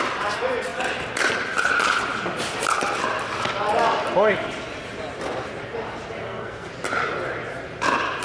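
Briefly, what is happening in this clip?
Pickleball rallies: repeated sharp pops of paddles striking a plastic pickleball, and the ball bouncing on the hard court, echoing in a large indoor hall. Indistinct voices carry on in the background.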